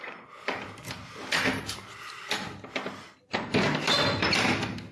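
A door being opened: two spells of rattling and scraping, with a couple of sharp knocks.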